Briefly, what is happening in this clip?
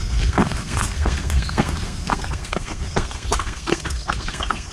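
Footsteps climbing a loose, rocky dirt path, with stones clacking and crunching underfoot in an irregular pattern over a low rumble.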